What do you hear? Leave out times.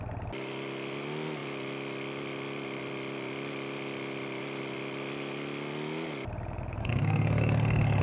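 Triumph Bonneville parallel-twin motorcycle engine running on the road.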